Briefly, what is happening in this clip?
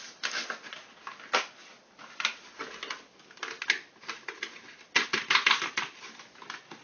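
Paper packet of vanilla pudding powder crinkling and being tapped and shaken out over a stainless steel mixer bowl: quick clicks and rustles in spells.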